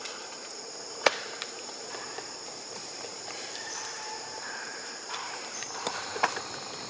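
Steady high-pitched insect chorus of two thin, even tones, with a single sharp click about a second in.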